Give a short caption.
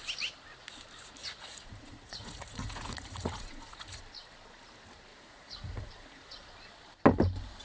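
Wet food-preparation sounds: garlic marinade spooned and spread over a slab of raw ribs in a pan, and the meat handled and cut with a knife.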